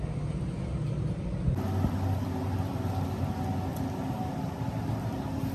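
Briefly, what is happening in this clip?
A steady low mechanical hum.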